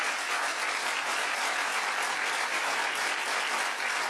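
Audience applauding steadily: a dense, sustained patter of many hands clapping.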